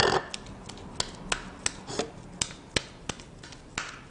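A lump of seasoned minced beef and tofu mixture being thrown repeatedly into a ceramic bowl, kneading it firm and sticky so the patties will not crack. It makes a loud slap at the start, then a run of sharp slaps, about two or three a second.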